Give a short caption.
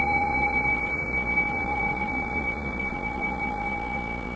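Meditation bell ringing out after a single strike, its clear tone slowly fading, with a slow waver in the lowest note.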